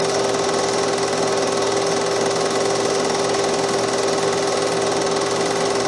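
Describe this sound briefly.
Film projector running steadily: a constant mechanical whir with a steady hum that does not change.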